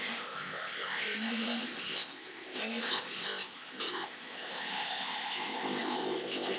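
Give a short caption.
Small youth motocross bike engines revving hard on a dirt track, the pitch climbing and dropping again and again as the riders open and close the throttle, with the sound dipping briefly several times.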